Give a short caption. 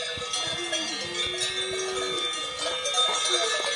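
Bells on grazing cows ringing, many at once: a steady jangle of overlapping tones.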